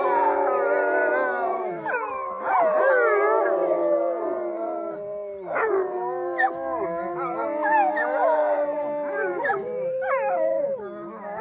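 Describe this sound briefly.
A pack of wolves howling in chorus: several long howls at different pitches overlap, rising and falling.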